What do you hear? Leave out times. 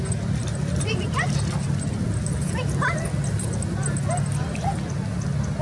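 Outdoor ambience with a steady low hum and faint distant voices, dotted with a few brief faint sounds.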